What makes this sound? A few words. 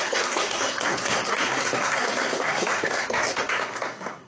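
applause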